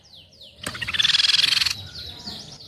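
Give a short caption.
Crescent-chested babbler (tepus pipi perak) singing in a repeating phrase: a short loud call.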